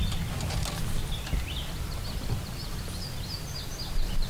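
Steady low outdoor rumble on the microphone that swells louder near the end, with a sharp click about half a second in and faint high bird chirps in the middle.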